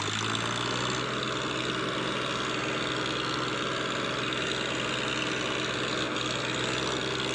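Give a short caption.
Diesel tractor engines pulling hard under load in a tractor tug-of-war, the nearest a Farmtrac Champion.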